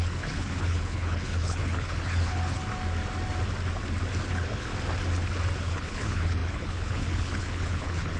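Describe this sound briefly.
A motorboat's engine running steadily under way, a constant low drone, with wind buffeting the microphone.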